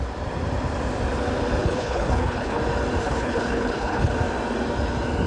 Sound effects > Vehicles
tram-apple-3
Recording of a tram (Skoda ForCity Smart Artic X34) near a roundabout in Hervanta, Tampere, Finland. Recorded with an iPhone 14.
outside, tramway, vehicle, tram